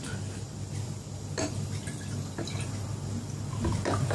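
Plastic juice bottle handled and uncapped, with a few sharp clicks, then orange juice poured from it into a glass near the end, over a steady low hum.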